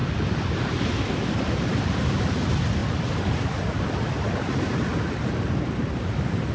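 Distant ocean surf: a steady wash of breaking waves over a deep, low rumble, the hiss of the breakers swelling a little about half a second in.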